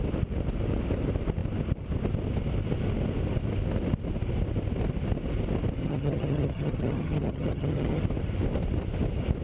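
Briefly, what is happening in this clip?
Yamaha XT1200Z Super Ténéré's parallel-twin engine and the rush of wind while riding at steady speed, heard as a steady low rumble through an open-backed GoPro housing on the rider's chest, which lets in heavy wind buffeting.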